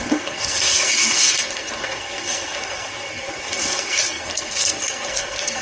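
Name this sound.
cooking leaves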